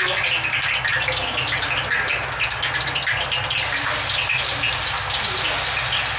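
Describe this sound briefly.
A metal spoon clicking and scraping against a stainless steel bowl while tempura batter is mixed.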